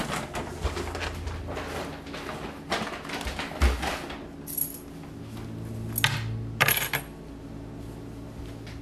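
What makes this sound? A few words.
handling noise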